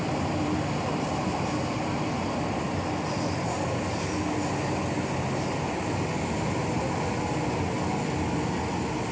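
MTR M-Train electric multiple unit running along the line, heard inside the car: a steady, loud rumble of wheels on the rails and the traction equipment.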